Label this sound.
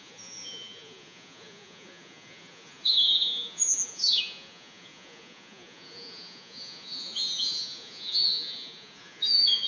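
bird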